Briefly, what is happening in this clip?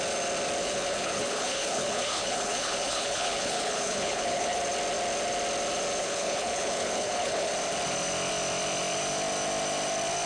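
Toyan FS-L400 inline four-cylinder four-stroke model engine running steadily at idle.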